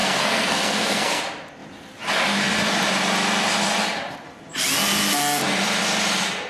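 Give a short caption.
Cordless drill driving locking screws through an aluminium end cap into the deck extrusions, one screw after another.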